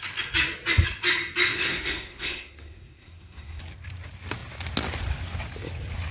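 Birds chattering in a quick run of calls for the first two seconds or so. Then come leaves rustling and a few small snaps as a large radish is grasped and pulled from the soil.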